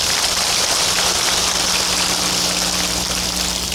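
Large audience applauding, tapering off near the end.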